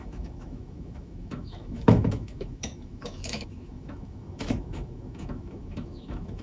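Pastel pencil tapping and scratching in short dabs on sanded pastel paper, heard as faint scattered clicks. A louder knock about two seconds in and a smaller one about four and a half seconds in.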